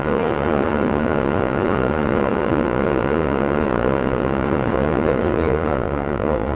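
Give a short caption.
Interior ride noise of a Volvo B9 SALF articulated city bus under way, with its diesel engine running and road rumble, heard from inside the passenger cabin.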